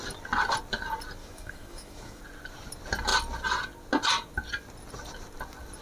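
Grated pumpkin being scraped off a metal plate and dropping into a nonstick frying pan: faint, scattered scrapes and light clicks, the sharpest one about four seconds in.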